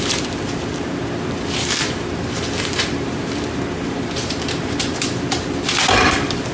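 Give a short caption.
Plastic film being torn and crinkled off a tray of ground beef, in short rustling bursts with a few knocks of kitchen handling.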